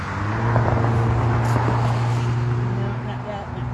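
A motor vehicle's engine running steadily nearby, a low even hum.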